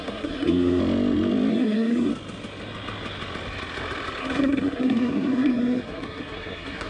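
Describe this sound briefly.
Dirt bike engine under way on a trail.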